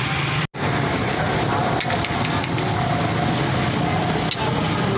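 Steady din of busy street traffic, with vehicle engines running as a constant low rumble. The sound cuts out for an instant under a second in.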